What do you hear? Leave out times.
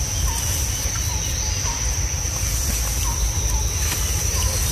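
Outdoor ambience: a steady high-pitched insect drone over a low rumble.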